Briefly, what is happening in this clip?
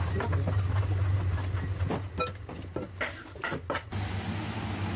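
Kitchen knife chopping roasted eggplant on a wooden cutting board in quick, irregular knocks.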